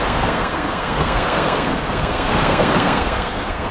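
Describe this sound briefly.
Small waves breaking and washing up a sandy beach.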